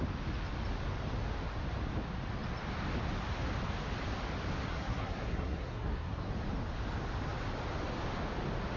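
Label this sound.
ocean surf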